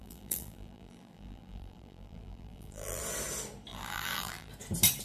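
Close-miked crawfish eating: a sharp crack of shell about half a second in, two longer hissing sounds around three to four and a half seconds, and a louder crack of shell near the end.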